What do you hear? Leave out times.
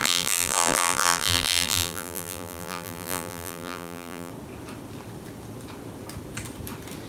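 Metal spoon clinking and scraping against a small ceramic rice bowl.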